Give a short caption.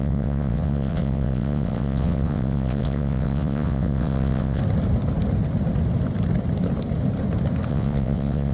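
Strong beach wind buffeting the microphone as a steady low rumble, mixed with the flutter of loose pants flapping in the gusts.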